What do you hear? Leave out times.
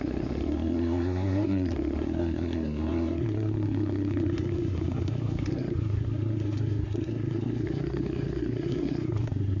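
Apollo RFZ 125cc pit bike's single-cylinder four-stroke engine running under load on a rough trail, its pitch rising and falling with the throttle.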